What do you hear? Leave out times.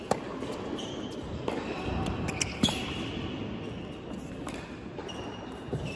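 Tennis rally on a hard court.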